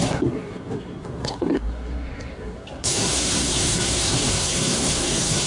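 A few light clicks, then about three seconds in a steady hiss of running water starts abruptly.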